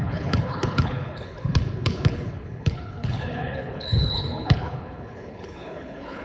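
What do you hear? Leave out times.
A volleyball bounced several times on a wooden gym floor between rallies, with sharp sneaker squeaks and players' voices in an echoing sports hall.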